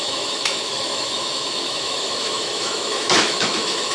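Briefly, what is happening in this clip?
Large aluminium stockpot of beef soup simmering, a steady bubbling hiss broken by a few sharp clicks and knocks.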